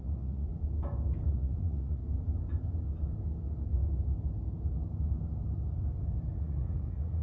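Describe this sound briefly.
Steady low rumble of an engine running.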